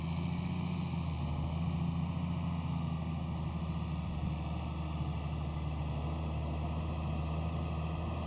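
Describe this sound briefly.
New Holland TM155 tractor's six-cylinder diesel engine running steadily under load while pulling a five-furrow plough through stubble.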